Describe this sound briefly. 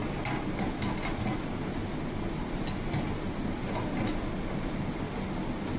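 About half a dozen short plastic clicks and knocks, irregularly spaced, over a steady hiss: hands working the drain-pump filter at the bottom front of a front-loading washing machine.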